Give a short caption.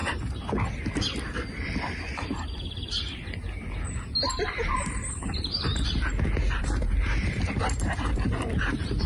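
Two dogs play-fighting.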